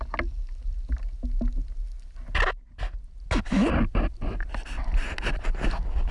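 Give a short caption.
Muffled underwater sound of water rushing and sloshing around a camera, with many small knocks and clicks.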